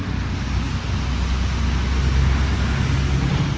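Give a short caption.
Low, steady rumble of road traffic.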